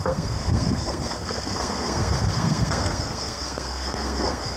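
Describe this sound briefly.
Shallow seawater lapping and sloshing at a rocky shore. Over it runs a steady, high, pulsing buzz of cicadas.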